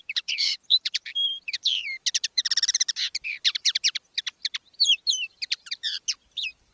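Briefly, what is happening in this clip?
Common linnet singing.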